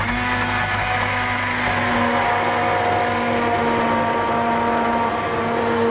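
Stick hand blender switched on at the start and running at a steady pitch, its blade puréeing chunky tomato soup in a pan.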